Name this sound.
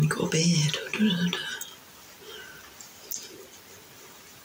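voice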